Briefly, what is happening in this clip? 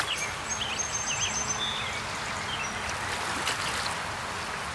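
Steady rush of a small stream's flowing water.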